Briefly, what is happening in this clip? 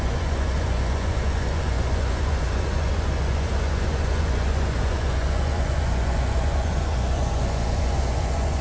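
Tour helicopter in flight: a loud, steady, deep drone of engine and rotor that holds unchanged throughout.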